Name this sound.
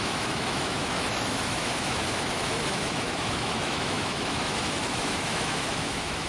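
waterfall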